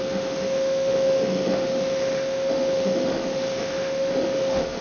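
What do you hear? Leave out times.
Canister vacuum cleaner running with a steady whine, the nozzle knocking lightly on the floor a few times.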